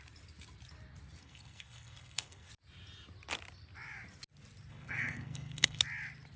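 A crow cawing about four times in short harsh calls, with a few sharp snaps of pea pods being picked off the vines, the loudest two close together in the second half. A low steady hum runs underneath.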